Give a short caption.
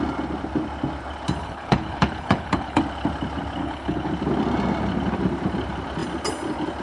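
Network Rail Class 950 Track Recording Unit, a two-car diesel multiple unit, running slowly past with its diesel engine rumbling steadily.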